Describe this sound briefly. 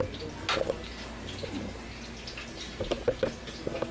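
Metal spoon scraping and clinking against a frying pan and a plate as cooked food is stirred and dished out: a handful of sharp knocks.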